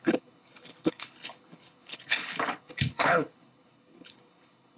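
Handling noise from a stiff paper recipe card moved about close to the microphone: a few light clicks and taps, then two louder rustling scrapes about two and three seconds in.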